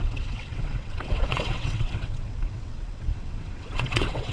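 Hooked shad splashing at the water's surface in a few short bursts, the strongest near the end, over a steady low rumble.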